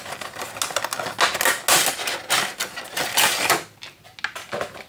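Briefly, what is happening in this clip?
Cardboard box and clear plastic packaging of a vinyl figure being handled and opened: irregular clicks, taps and crinkles.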